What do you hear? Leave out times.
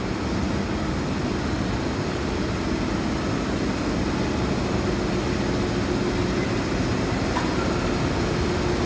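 JR Freight EF65 DC electric locomotive pulling a container train away at low speed, its cooling blowers running with a steady loud hum and whir.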